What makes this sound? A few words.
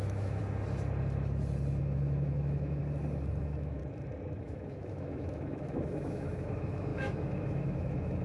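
vehicle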